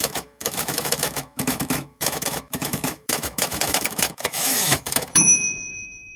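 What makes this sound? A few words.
typewriter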